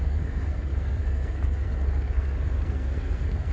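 Heavy vehicle engine idling, a steady low rumble.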